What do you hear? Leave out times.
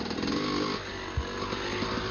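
Dirt bike engine under way on a trail.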